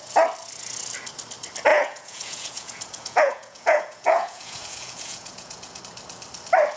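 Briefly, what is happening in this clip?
Australian shepherd barking at a lawn sprinkler in short volleys of one to four barks.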